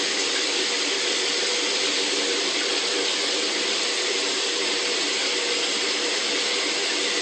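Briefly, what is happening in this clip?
Shower water running steadily, an even hiss that never changes, with a faint steady hum beneath it.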